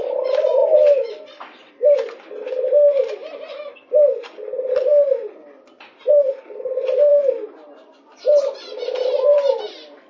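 White domestic dove cooing: a moaning coo about a second long, repeated six times at roughly two-second intervals, each call rising then falling. Sharp clicks are scattered between the coos, from beaks pecking egg crumbs off the plastic feed dish.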